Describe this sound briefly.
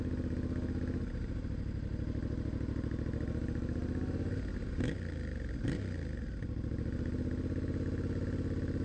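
Yamaha Ténéré 700's parallel-twin engine running on the move, its pitch climbing under throttle and dropping off again and again as the bike accelerates, shifts and slows.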